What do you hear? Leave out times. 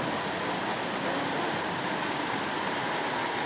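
Steady rushing background noise of a busy hall, with indistinct voices talking in it.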